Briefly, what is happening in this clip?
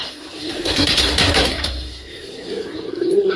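Punjabi desi highflyer pigeons cooing over and over.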